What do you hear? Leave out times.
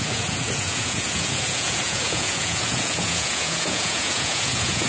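Steady splashing rush of water from a small artificial waterfall falling over rocks.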